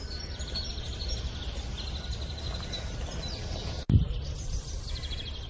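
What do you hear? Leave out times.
Many small birds chirping and singing over a steady low wind rumble on the microphone.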